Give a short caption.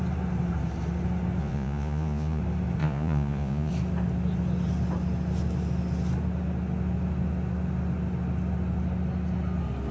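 Kobelco tracked excavator's diesel engine running steadily under work.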